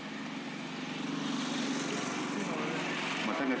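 A small engine running steadily, with a person's voice near the end.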